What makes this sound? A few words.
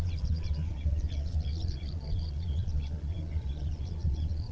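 insect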